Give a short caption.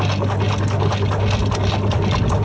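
GE Profile top-loading washing machine agitating a load of towels: a steady motor hum under the churning and sloshing of water.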